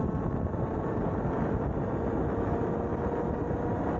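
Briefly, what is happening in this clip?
Two-stroke racing kart engine running hard at race speed: a high buzzing note under a heavy rush of noise.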